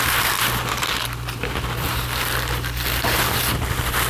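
Rustling and crinkling of a rolled-up woven straw hat being handled and unrolled, busiest in the first second or so and softer after.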